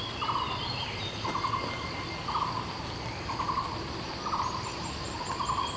水上巷, 埔里鎮桃米里, Nantou County - In the morning
Morning in the mountains, Bird sounds, Traffic Sound
Zoom H2n MS+XY